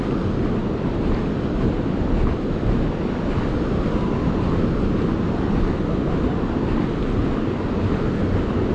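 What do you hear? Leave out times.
Steady wind rumble on the microphone, mixed with sea surf breaking on the beach, with no separate events standing out.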